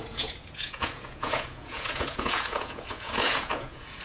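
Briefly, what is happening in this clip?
Small plastic diamond-painting tools being packed back into their bag: irregular light clicks and knocks with plastic rustling.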